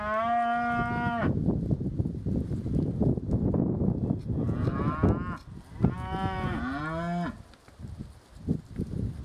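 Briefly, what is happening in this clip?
Heifers mooing.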